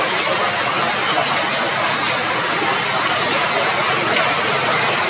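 Steady outdoor background noise with a faint short high chirp about four seconds in.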